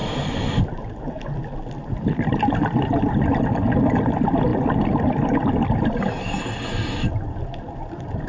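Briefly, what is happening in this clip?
Scuba diver breathing through a regulator: a short hiss with each inhale.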